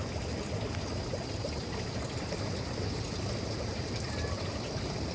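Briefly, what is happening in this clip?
Steady rushing outdoor noise with a faint, continuous high-pitched whine over it; no thunder claps.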